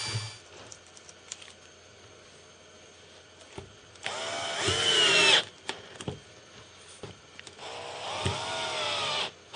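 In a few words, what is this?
CNC router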